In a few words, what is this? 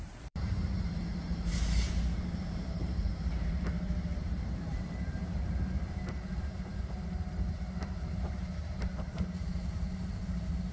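diesel locomotive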